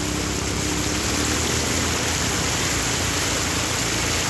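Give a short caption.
ATV (quad bike) engines running steadily as the quads ride through a shallow rocky stream, over an even rush of flowing and splashing water.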